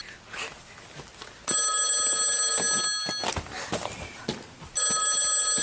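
A telephone ringing in repeated rings of about one and a half seconds with pauses between: one ends just as the clip begins, one comes about one and a half seconds in and another near the end. Between the rings come a few sharp knocks.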